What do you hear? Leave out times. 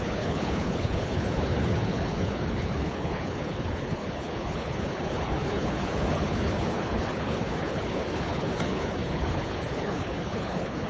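Sea surf breaking and washing up the shore in a steady rush, with wind rumbling on the phone's microphone.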